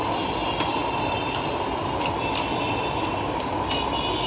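Light, scattered clicks and taps of small objects being handled on a workbench, about six in all, over a steady background hiss.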